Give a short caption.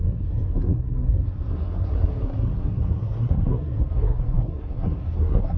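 Small Honda automatic scooter running along a road, its engine and road noise under a steady, heavy wind rumble on the microphone from the ride.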